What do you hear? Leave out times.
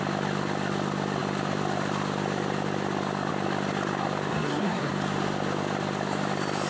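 A ship's engine running steadily: a constant low drone that holds the same pitch and level throughout.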